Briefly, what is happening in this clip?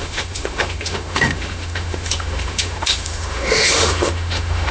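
People eating spicy beef soup with rice and side dishes up close: chewing and biting, with scattered sharp clicks of spoons and chopsticks against the bowls.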